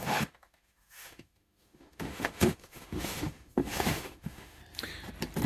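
Box cutter slicing and scraping through packing tape on a cardboard box, then tape and cardboard tearing, in a string of short uneven strokes that begin about two seconds in.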